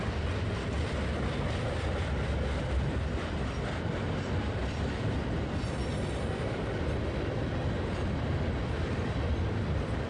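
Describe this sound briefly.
Loaded flatcars of a freight train rolling over a steel girder railroad bridge: a loud, steady rumble and clatter of wheels on rail.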